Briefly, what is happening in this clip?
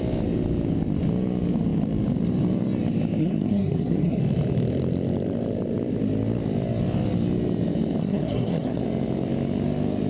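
Single-cylinder four-stroke pit bike engine, a YX 140, heard from on the bike at racing pace, its revs repeatedly rising and falling as it accelerates out of corners and backs off into them.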